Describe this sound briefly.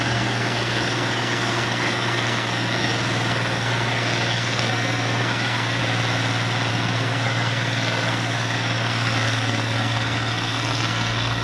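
Allis-Chalmers farm tractor engine working under load as it pulls a weight-transfer sled.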